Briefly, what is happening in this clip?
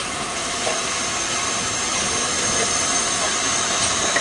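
LMS 8F 2-8-0 steam locomotive No. 48624 hauling passenger coaches, growing steadily louder as it approaches: a hiss of steam over the rumble of the train on the rails.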